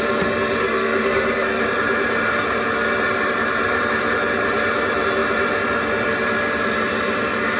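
CVA 1A toolroom lathe running: a steady machine hum with a whine of several held tones, and one light click under half a second in.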